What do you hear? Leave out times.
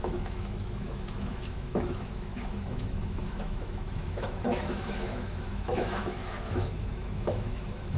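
Wooden spatula stirring chicken pieces through a thick yogurt-and-milk sauce in a nonstick pan, with short scrapes and knocks against the pan over a low, steady simmer.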